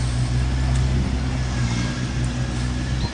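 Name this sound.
engine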